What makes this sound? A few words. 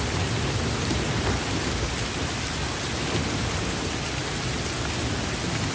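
thunderstorm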